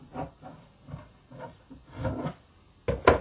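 Scissors snipping through shirt fabric in a series of short, rough cuts, then two sharp knocks near the end as the scissors are put down on the cutting table.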